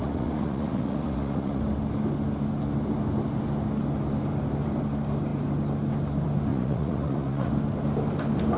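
A steady low engine drone that shifts slightly in pitch, over a wash of wind and sea noise. A few small clicks come near the end.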